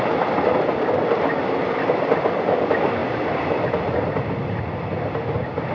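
Electric suburban trains running over the tracks: a steady rumble of wheels on rails with a faint steady tone, slowly fading toward the end.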